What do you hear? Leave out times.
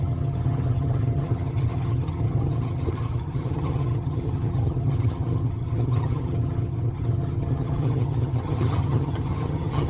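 ATV engine running steadily as it drives a rough dirt trail, heard up close from the vehicle itself, with light clatter from the machine bouncing over rocks.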